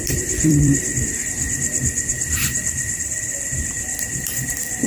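Crickets chirring in a steady, even trill, faint, with a second steady insect tone lower down; two sharp clicks, one early and one near the end.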